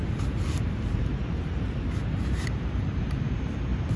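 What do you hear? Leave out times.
Apple being peeled by hand with a blade: short, crisp scraping strokes through the skin, coming in irregular runs over a steady low rumble.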